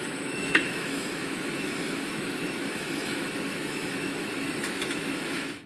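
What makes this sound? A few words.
factory machinery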